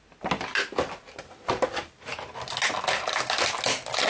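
Clear plastic blister packaging crinkling and crackling in irregular bursts as it is handled and pulled at by hand, getting denser and louder near the end.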